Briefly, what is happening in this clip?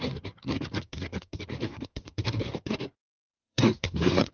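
A pen scratching across a writing surface in quick, short strokes as words are handwritten.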